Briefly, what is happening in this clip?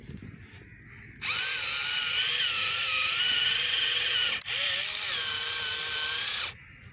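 A homemade mini tractor's small motor and gears whining steadily as it drives in sand, the pitch wavering.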